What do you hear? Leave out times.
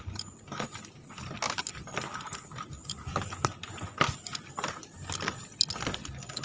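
Footsteps on a boardwalk of loose split-bamboo slats, the slats clicking and clattering underfoot in an irregular run of sharp ticks.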